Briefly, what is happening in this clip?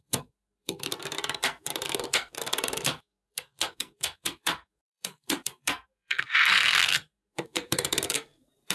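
Small magnetic metal balls clicking and clattering as they snap onto a slab of magnet balls, in quick runs of clicks broken by short silences.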